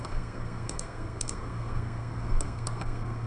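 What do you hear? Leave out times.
Computer mouse clicks, about ten at an irregular pace, several in quick pairs, over a steady low hum.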